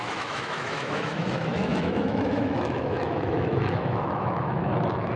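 Jet noise from the English Electric Canberra PR9's twin Rolls-Royce Avon turbojets as it flies past and climbs away, a steady roar with a low rumble that builds from about one and a half seconds in.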